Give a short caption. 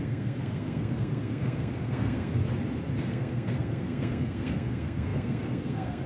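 Freight train of tank wagons rolling past at close range: a steady rumble of steel wheels on the rails with scattered clicks.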